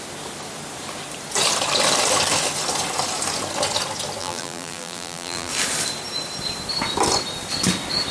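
Antifreeze poured from a cooling-system filter's plastic bowl into a funnel: a faint liquid trickle about one and a half seconds in, lasting a couple of seconds. Faint chirps and a couple of light clicks follow near the end.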